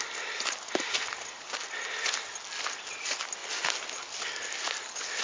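Footsteps of a person walking on a grassy dirt path, soft steps at about two a second.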